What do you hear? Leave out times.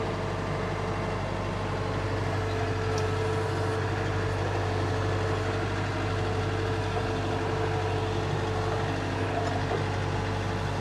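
John Deere 4066R compact tractor's three-cylinder diesel engine running steadily with a constant low hum as the tractor is driven slowly forward.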